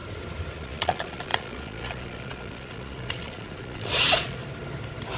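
Plastic clicks and knocks as a battery pack is fitted to a Makita 6261D 9.6 V cordless drill, with a louder scrape about three and a half seconds in. Near the end the drill's motor starts and runs with a steady whirr.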